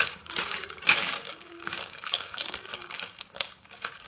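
A long spoon stirring ice cubes and cut fruit in a pitcher of sangria, the ice clinking against the spoon and the pitcher's sides in quick, irregular clicks.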